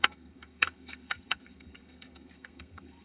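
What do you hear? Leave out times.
Metal tools clicking, tapping and scraping against a snail-type car horn and its mounting bracket as the horn is fastened back in place, over a steady low hum.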